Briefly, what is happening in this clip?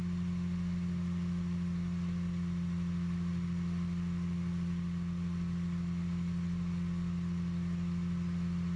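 Microlight trike's engine and pusher propeller droning steadily in cruising flight.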